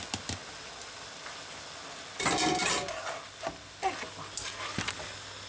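Drained noodles tipped into a frying pan of shrimp and egg and tossed with a plastic spatula: light knocks and scraping over a sizzle, with a louder burst about two and a half seconds in.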